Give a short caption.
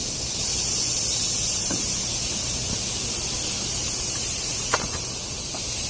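Steady high-pitched drone of insects chirring, with a pulsing edge at the top, and a few faint ticks here and there.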